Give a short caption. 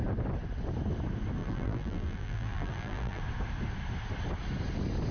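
Wind rushing over the microphone of a camera on a road bike in motion.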